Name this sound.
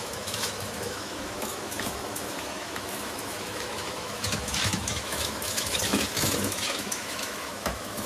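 vacuum cleaner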